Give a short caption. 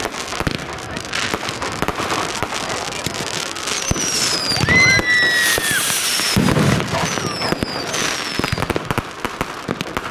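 Massed New Year's Eve fireworks: a dense, continuous crackle of firecrackers and rocket bangs in quick succession.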